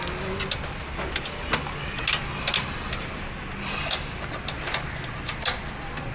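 Light metallic clicks and ticks, about half a dozen at uneven intervals, as the alternator's belt-adjusting bolt is turned clockwise by hand to start tensioning a new serpentine belt.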